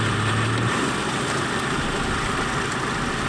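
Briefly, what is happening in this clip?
Toyota Land Cruiser Troopy 4x4 crawling up a rutted, rocky track, its engine working in surges that rise and fall as it picks over the ruts.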